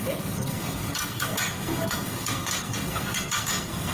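Food sizzling on a hibachi flat-top griddle, with metal utensils clacking and scraping against the steel plate in a run of sharp clicks from about a second in.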